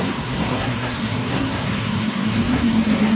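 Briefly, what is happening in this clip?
A pencil writing letters on lined notebook paper: faint, short scratching strokes, one after another.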